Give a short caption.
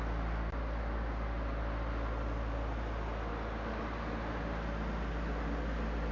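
Steady mechanical hum over a heavy low rumble, with a few held tones fading in and out.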